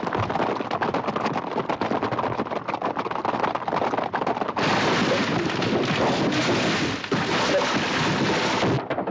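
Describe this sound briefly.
Horses galloping and a horse-drawn wagon clattering over rough ground in dense, rapid knocks.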